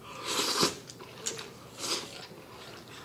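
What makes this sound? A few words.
noodle slurping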